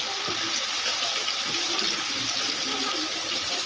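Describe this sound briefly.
Marinated fish pieces frying in hot oil in a steel kadhai: a steady, crackling sizzle that goes on as more pieces are laid in.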